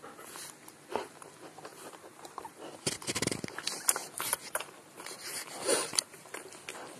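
Two-day-old Alaskan Malamute puppies suckling at their mother's teats: wet smacking and sucking clicks in irregular quick clusters, busiest between about two and a half and four and a half seconds in.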